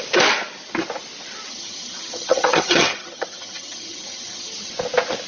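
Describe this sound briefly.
Plastic push-down vegetable chopper dicing a tomato.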